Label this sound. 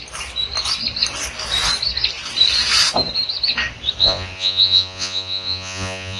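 birds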